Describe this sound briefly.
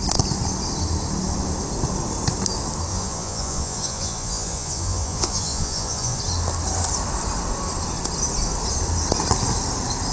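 Steady insect chirring over an open grass field, with a few sharp thuds of a football being kicked.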